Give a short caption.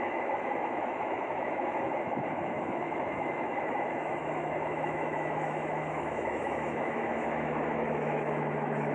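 Passenger train coaches rolling past on the rails, with a steady loud rushing of wheels on track.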